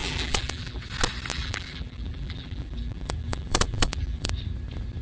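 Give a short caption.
A baby wipe in a gloved hand wiped around the rim of a silicone resin mold: about fifteen scattered small, sharp clicks.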